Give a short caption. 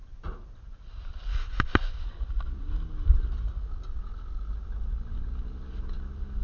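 Open Jeep driving over a dirt road, heard from a camera riding on a dog.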